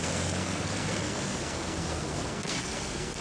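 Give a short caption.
Whole chickens sizzling over a charcoal grill, a steady hiss, with a few sharp metal clicks from the tongs and grill baskets.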